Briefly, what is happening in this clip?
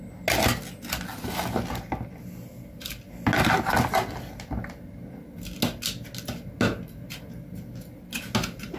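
Small plastic hand rake and trowel scraping, stirring and scooping potting mix in plastic pots, with irregular scrapes, rustles and clicks of plastic tool against plastic pot.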